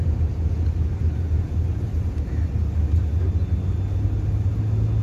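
Vehicle engine running with a steady low rumble, heard from inside an open-sided passenger vehicle; the hum grows a little stronger about four and a half seconds in. A single click near the end.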